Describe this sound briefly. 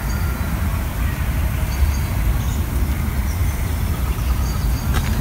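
Outdoor ambience: small birds give short, scattered chirps over a steady low background rumble.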